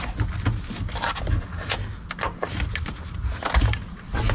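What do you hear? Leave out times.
Irregular light clicks, taps and rustling of hands working wiring through a firewall plug, over low handling noise.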